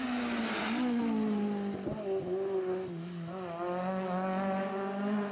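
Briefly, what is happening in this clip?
Naturally aspirated four-cylinder F2000 rally car engine at full throttle on a tarmac stage, held high in the revs with gear changes.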